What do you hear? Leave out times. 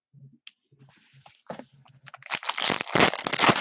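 Clear plastic wrapper of a trading-card pack crinkling as it is torn open and crumpled by hand.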